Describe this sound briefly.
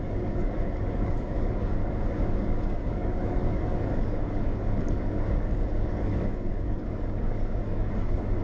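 Steady road noise inside a car cruising at motorway speed: an even, low rumble of tyres and engine that holds steady throughout.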